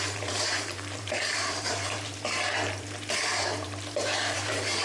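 Metal spatula stirring and scraping wheat flour through hot ghee in a metal kadhai, a rough scrape roughly once a second, with the ghee sizzling. A steady low hum runs underneath.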